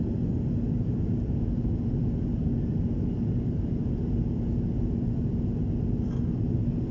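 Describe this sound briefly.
Jet airliner cabin noise in flight, heard from a window seat: a steady low rushing sound from the turbofan engines and airflow, with a constant hum.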